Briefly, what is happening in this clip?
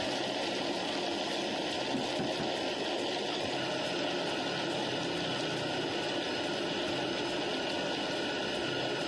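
Electric countertop blender running steadily, crushing ice into a blended drink. It is a dense, even whir with no pauses or changes in speed.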